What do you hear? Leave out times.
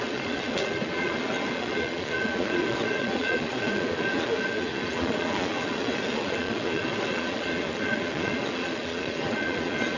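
BNSF freight train's cars rolling steadily past, wheels clacking over the rail joints, with a few faint steady high tones over the rumble.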